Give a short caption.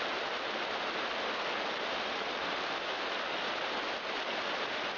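Large mountain waterfall pouring over layered rock ledges: a steady, even rush of falling water.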